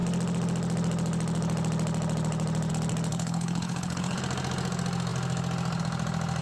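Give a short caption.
Detroit Diesel 3-53, a two-stroke three-cylinder diesel, running steadily.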